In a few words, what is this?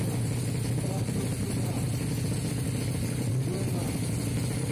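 motorcycle engine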